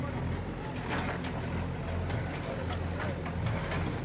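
Diesel engines of JCB backhoe loaders running steadily, with a few short sharp knocks over the engine sound.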